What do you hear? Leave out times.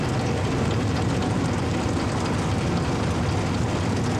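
Steady, even low rumble of vehicle or machinery noise with no distinct tone or rhythm.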